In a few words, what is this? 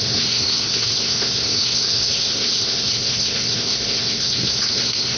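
water spray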